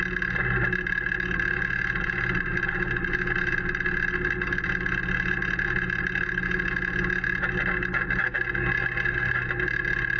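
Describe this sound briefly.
Tractor engine running steadily at constant speed while towing a brush over an artificial pitch.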